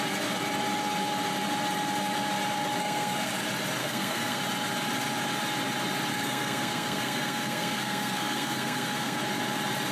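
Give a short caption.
Horizontal metal-cutting bandsaw running, a steady mechanical whine and hiss with a held tone.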